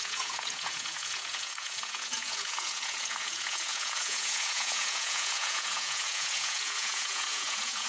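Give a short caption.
A whole chicken deep-frying in hot oil in a wok: a steady, loud sizzle with a few pops, as a spatula turns the bird in the pan.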